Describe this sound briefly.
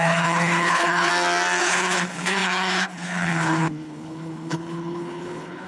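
Small rally hatchback's engine running at high revs close by.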